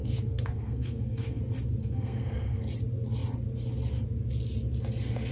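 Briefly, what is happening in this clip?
Rockwell 6S double-edge safety razor scraping through shaving lather and stubble in a series of short strokes, over a steady low hum.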